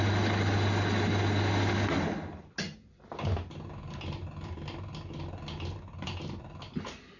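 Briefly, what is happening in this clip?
Milling machine running with a steady hum as an end mill cuts small brass parts held in a vise.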